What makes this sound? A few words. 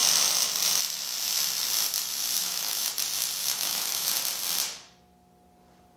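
welder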